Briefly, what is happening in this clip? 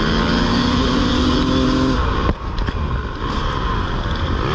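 Dirt bike engine accelerating hard through the gears, its pitch climbing and dropping back at each shift, with other race bikes running close by.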